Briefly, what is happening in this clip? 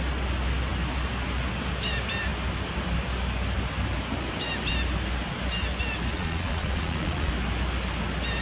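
Honeybees humming steadily at the entrance of a crowded nuc hive, over a low rumble and a steady high hiss.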